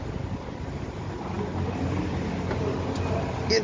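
Massey Ferguson 241 DI Eagle tractor's three-cylinder diesel engine idling steadily.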